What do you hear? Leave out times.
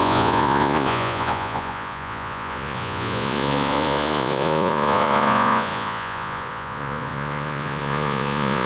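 Tuned hatchback cars accelerating hard away one after another. Each engine's pitch climbs through a gear and drops at the shift.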